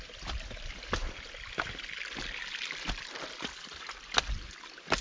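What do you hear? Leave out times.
Water running over rocks in a mountain stream, a steady rushing hiss, with scattered sharp clicks and knocks throughout.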